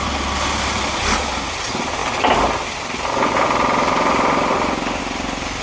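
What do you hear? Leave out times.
Long-tail boat engine running steadily as the boat cruises along a canal, with three brief loud knocks.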